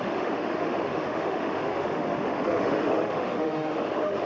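American Flyer S gauge model trains running on the layout's track: a steady, continuous noise of small wheels on metal rails and the locomotives' motors.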